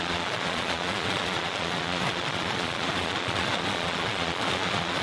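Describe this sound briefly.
Small rocky woodland brook running steadily over stones.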